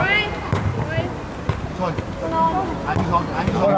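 Two sharp thuds of a football being kicked, the first just under a second in and the second about three seconds in, with shouts and calls from players and the touchline.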